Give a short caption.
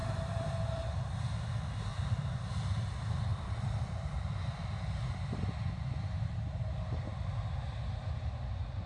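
Boeing 787 Dreamliner's jet engines at takeoff power during its takeoff roll.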